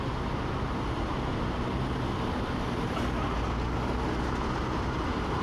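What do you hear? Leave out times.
A 2022 Pierce Enforcer fire engine's diesel running as it pulls out of the station.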